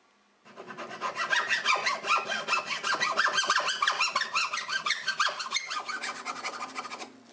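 Hand saw cutting through a block of hickory in fast, steady strokes, starting about half a second in and stopping shortly before the end.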